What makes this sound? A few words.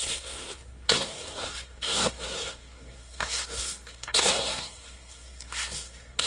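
shovel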